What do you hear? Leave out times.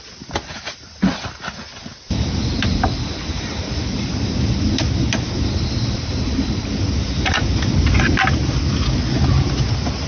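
Light clicks and small knocks from an electric air pump and its power cord being handled and fitted.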